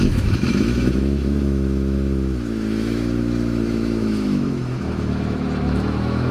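Mazda MX-5 Mk3's four-cylinder engine being held at raised revs ahead of a sprint launch. The revs step up about a second in, drop back around the middle and climb again near the end.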